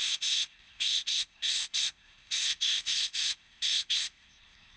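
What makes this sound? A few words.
air blow gun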